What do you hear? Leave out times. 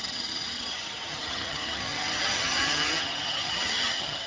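Motorcycle engine running as the bike rides slowly, picked up by a helmet-mounted camera along with a steady mechanical rattle.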